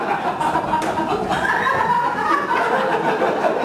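Comedy-club audience laughing and chuckling at a stand-up's joke.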